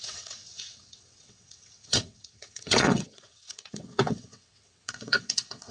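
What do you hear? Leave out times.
Metal parts and hand tools being handled on a workbench: a run of sharp clinks and knocks at uneven intervals.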